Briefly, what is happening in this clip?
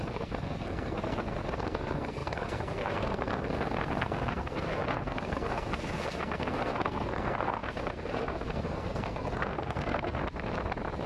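Wind rushing over the microphone at the open window of a moving passenger train, mixed with the train's steady running noise on the rails.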